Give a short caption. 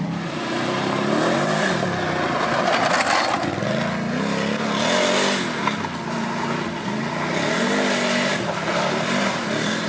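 Racing quad (ATV) engine revving up and down repeatedly as it is ridden hard over the course.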